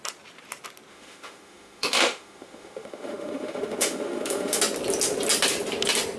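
Scissors snipping into a plastic gel-bead squishy pack, a few small snips and one louder snip about two seconds in. Then the cut pack is squeezed and water beads spill out onto the table, with a wet squishing and a quick run of small clicks that stops about six seconds in.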